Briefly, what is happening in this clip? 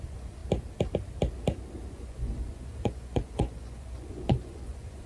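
Apple Pencil tip tapping on an iPad's glass screen in quick, irregular dabs while painting, often several clicks in a row.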